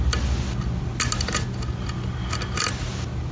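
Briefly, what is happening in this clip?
Dimple pick and tension wrench working the pins of a Thirard Trafic 6-pin dimple lock.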